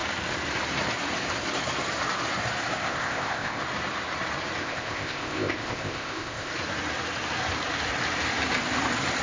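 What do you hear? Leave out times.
Lionel tinplate toy trains running on three-rail metal track: a steady whirring of small electric motors and rattling of metal wheels on the rails.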